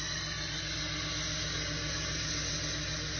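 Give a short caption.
LML Duramax 6.6-litre turbo-diesel V8 with its emissions equipment deleted, idling steadily about a minute and a half after a cold start at 34 below.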